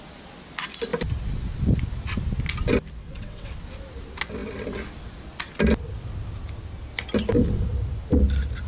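Scissors snipping the excess tails off stainless steel cable ties: about a dozen sharp metallic clicks, irregularly spaced, some in quick pairs.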